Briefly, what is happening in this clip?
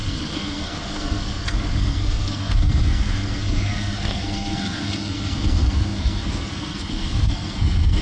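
Wind rumbling on the microphone in uneven gusts, over a steady low machine hum.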